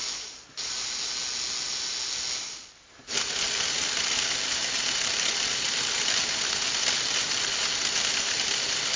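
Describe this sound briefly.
Lego Technic gearbox: small electric motors driving a long train of plastic gears, whirring and rattling in runs that start and stop.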